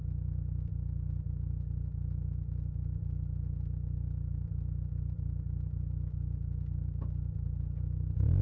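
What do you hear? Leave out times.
1996 Mazda MX-5 Miata's supercharged 1.8-litre four-cylinder, with FastForward MP62 supercharger and Racing Beat exhaust, idling steadily close to the tailpipe.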